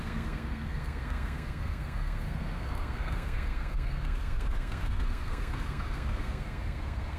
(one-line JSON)
{"title": "扶輪公園, Hualien City - in the Park", "date": "2014-02-24 11:31:00", "description": "in the Park, Traffic Sound, Environmental sounds, Construction Sound\nPlease turn up the volume\nBinaural recordings, Zoom H4n+ Soundman OKM II", "latitude": "23.99", "longitude": "121.60", "timezone": "Asia/Taipei"}